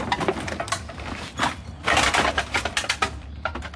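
Rustling, scraping and knocking of a bulging woven plastic sack of scrap being pushed and settled onto a dial platform scale, in irregular strokes with the loudest burst about two seconds in.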